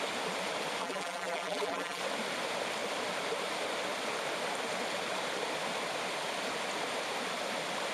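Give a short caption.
Mountain stream spilling over a rock ledge in a small cascade: a loud, steady rush of falling water that stays even throughout.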